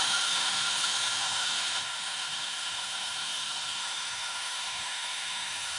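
Compressed air hissing steadily from a leaking quick release valve in a fire engine's front air brake system while the brake pedal is held down. The hiss eases slightly about one and a half seconds in.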